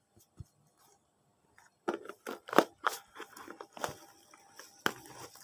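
Torn cardboard scraps sliding and tumbling out of a tipped cardboard box. A dry crackling and rustling starts about two seconds in, with the loudest crunch shortly after.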